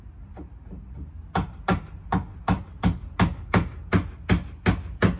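Hammering on wood: a few light taps about half a second in, then a steady run of about eleven sharp blows, roughly three a second.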